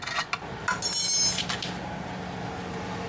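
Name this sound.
rooster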